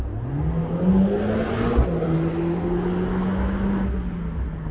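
A motor vehicle accelerating past: its engine pitch rises, drops suddenly at a gear change about two seconds in, then holds steady and fades near the end.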